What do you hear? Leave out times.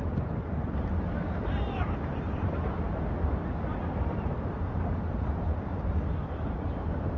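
Soccer pitch ambience: players' distant shouts and calls over a steady low rumble, with scattered short high calls.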